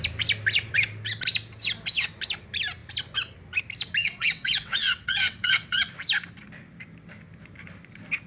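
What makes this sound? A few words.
otter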